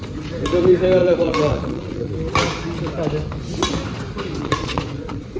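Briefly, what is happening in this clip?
Badminton rackets striking a shuttlecock in a doubles rally.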